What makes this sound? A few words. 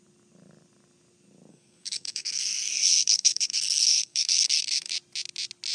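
cicada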